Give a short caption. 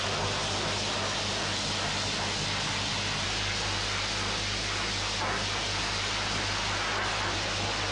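Electric pet blower dryer running steadily: a loud rush of air with a constant motor hum underneath, as its nozzle is worked over a wet dog's coat.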